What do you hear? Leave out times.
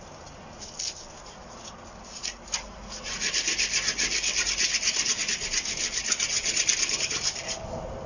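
Wet hands rubbing together briskly in three spells of quick scrubbing strokes.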